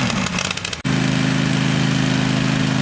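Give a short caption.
MAHA IW2 roller brake tester running, its motor-driven rollers turning the car's wheels with a loud, steady hum and a noisy rush.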